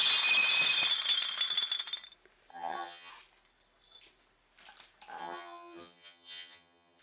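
Glass bottles clinking and rattling loudly for about two and a half seconds, then two short whining vocal sounds about two and a half and five and a half seconds in.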